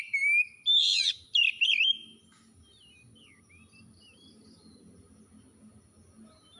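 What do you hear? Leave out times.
Oriental magpie-robin singing.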